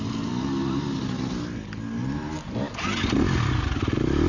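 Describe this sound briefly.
Enduro dirt bike engine revving hard and unevenly under load on a muddy trail climb, its pitch rising and falling with the throttle.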